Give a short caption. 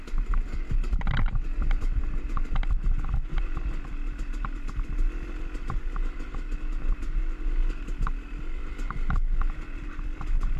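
Yamaha YZ250 two-stroke dirt bike engine running on a rough trail, its note wavering with the throttle, with frequent knocks and clatter from the bike jolting over the rough ground.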